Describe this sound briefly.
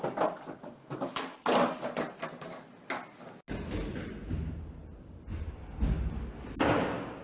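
Skateboard on a ceramic tile floor: a quick run of sharp clacks and knocks as the tail pops and the board clatters and lands on the tiles.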